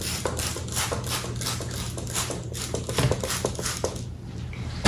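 Plastic trigger spray bottle squirted over and over, faint short hissing sprays at about four a second, stopping a little after three and a half seconds in.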